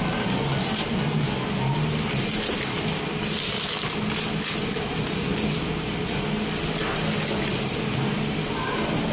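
Aluminium foil crinkling and rustling in irregular crackles as it is pressed down and peeled back over rolled-out dough, loudest in a burst about three and a half seconds in.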